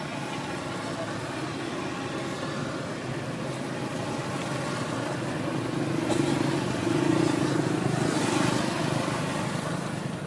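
A motor vehicle passing, swelling to its loudest about five and a half to eight and a half seconds in and then fading, over steady outdoor background noise.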